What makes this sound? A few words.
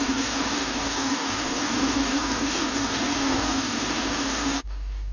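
screed pump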